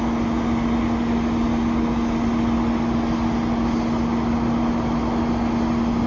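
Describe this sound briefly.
Heavy vehicle engine running steadily, a constant drone with a fixed hum.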